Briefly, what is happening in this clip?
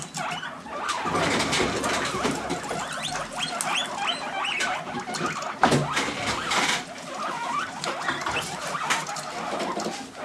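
Several guinea pigs feeding side by side.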